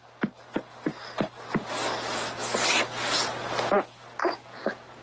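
A hand patting a baby's back in a steady rhythm, about three pats a second, with rustling of clothing and a few heavier pats about three and a half seconds in. A baby's brief little grunts come with them, over a low steady hum.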